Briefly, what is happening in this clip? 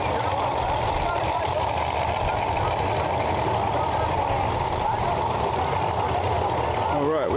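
Drag race car engines idling loudly and steadily as the cars roll toward the starting line; the tone shifts a few times.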